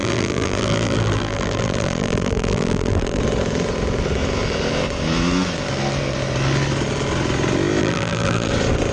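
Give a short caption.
Trail motorcycle engine ridden over rough ground, its note rising and falling again and again as the throttle opens and closes.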